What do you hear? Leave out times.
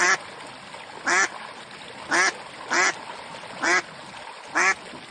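A duck quacking over and over.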